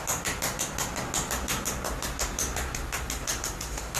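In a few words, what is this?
hair massage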